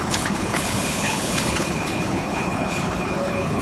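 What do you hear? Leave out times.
HM-ZD350K rigid box machine running: a steady mechanical hum with a thin high whine and a few sharp clicks from its moving parts.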